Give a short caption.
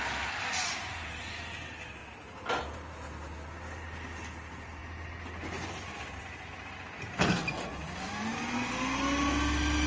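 Peterbilt 320 garbage truck with a McNeilus Meridian front-loader body revving its engine to drive the hydraulic arms as the forks lift a dumpster overhead.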